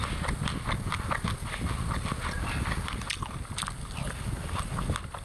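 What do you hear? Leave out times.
Chewing a mouthful of white sesame seeds and passion fruit: a dense run of small crisp crunches and wet mouth clicks as the seeds are bitten.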